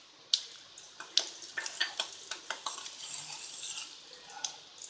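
Steel spoon stirring and scraping onions frying in a stainless steel kadai, with repeated clinks of metal on metal over a light sizzle of hot oil.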